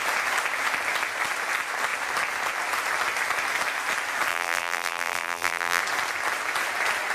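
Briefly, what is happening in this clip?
Large seated audience applauding steadily and at length, a sustained ovation at the close of a speech.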